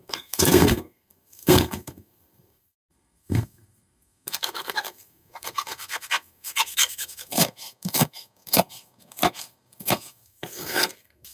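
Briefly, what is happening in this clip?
Chef's knife cutting a raw onion on an end-grain wooden cutting board: a long series of separate cuts at irregular spacing, each ending in a knock on the wood.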